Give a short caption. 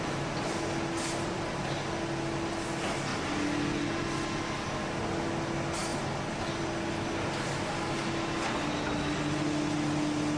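Production-line machinery running in a CRT shadow-mask plant.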